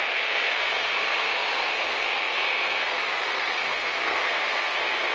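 Steady engine and slipstream noise inside the cockpit of a Grumman light airplane in cruise flight. It is an even, unchanging hiss with almost no low rumble.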